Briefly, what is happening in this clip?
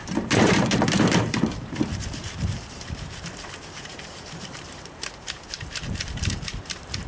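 Hand rubbing wet, gritty pond silt across a metal sieve screen: a run of crackling scrapes and small clicks.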